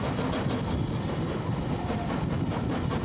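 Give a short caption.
BR Standard Class 4MT 4-6-0 steam locomotive working a train up a grade, its exhaust and the carriage wheels clattering over the rail joints, heard from a carriage window behind the engine. At one point the locomotive slips on the grade.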